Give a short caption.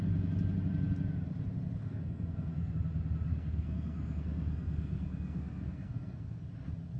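A road vehicle's engine running steadily while driving, heard from inside the cab.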